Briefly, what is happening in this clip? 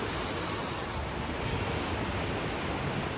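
Artificial waves in an indoor wave pool: a steady wash of churning, splashing water.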